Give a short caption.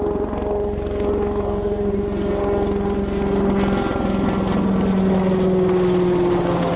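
X-49A compound helicopter flying past at high speed, its rotor and ducted propeller making a loud droning whine over a low rumble.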